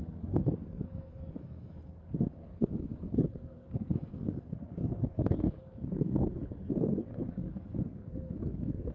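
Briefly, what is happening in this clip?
Wind buffeting a small action camera's microphone on a motorboat, with choppy water slapping against the hull in uneven knocks.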